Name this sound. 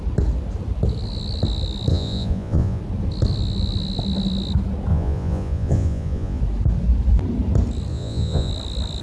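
cricket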